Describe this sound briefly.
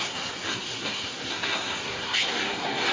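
High-pressure water jet from an HTP pump washer's spray lance, hissing and splattering against a motorcycle's wheel, exhaust and engine.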